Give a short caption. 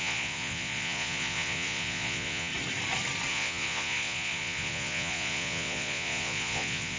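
Curry leaves and tempering spices sizzling in hot oil and ghee in a wok while a wooden spatula stirs them.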